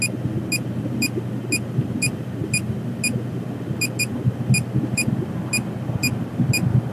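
Handheld RF/EMF meter beeping faintly: short, high-pitched beeps at an even pace of about two a second.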